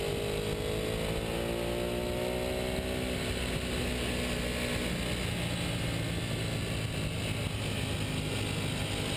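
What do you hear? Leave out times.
Ducati L-twin superbike engine pulling at speed, its note stepping up, climbing under throttle and dropping back as the revs change. Steady wind and road noise run underneath.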